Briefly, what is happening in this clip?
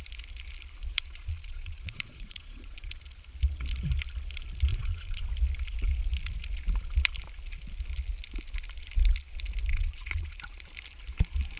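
Underwater sound picked up by a camera in a waterproof housing: a low rumble of water moving against it that swells and fades, with gurgling and scattered crackling clicks.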